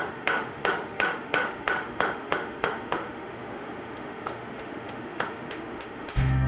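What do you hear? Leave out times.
Blacksmith's hand hammer striking a red-hot iron bar on an anvil.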